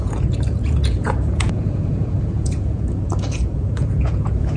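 A person chewing a mouthful of tomato close to the microphone, with many small wet clicks and smacks of the mouth, over a steady low hum.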